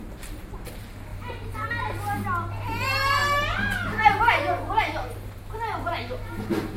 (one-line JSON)
{"title": "Zi Hua Road, Shanghai - in the Street", "date": "2013-11-29 16:39:00", "description": "Walking through the streets in traditional markets, Binaural recording, Zoom H6+ Soundman OKM II", "latitude": "31.23", "longitude": "121.48", "altitude": "7", "timezone": "Asia/Shanghai"}